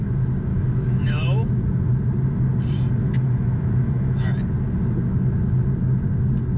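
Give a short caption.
Steady road and engine drone inside the cabin of a 2017 Honda Civic EX-T, its 1.5-litre turbo four cruising at highway speed, with voices heard on and off over it.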